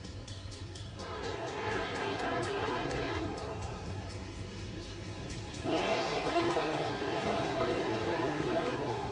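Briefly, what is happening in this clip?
Diesel freight locomotive's air horn sounding several long blasts for a grade crossing over its rising engine rumble.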